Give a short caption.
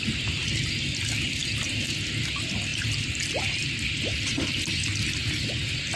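Shallow muddy water trickling and running steadily over a plastic sheet, with scattered small drips and ticks.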